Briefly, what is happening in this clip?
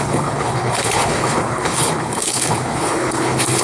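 Large green leaves rustling and crackling as they are handled and split by hand, with irregular short crisp snaps, over a steady low hum.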